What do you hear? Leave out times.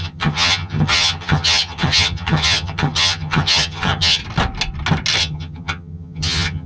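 Hand ratchet wrench clicking in quick runs as it is swung back and forth, snugging up the mounting nuts of a spare tire carrier.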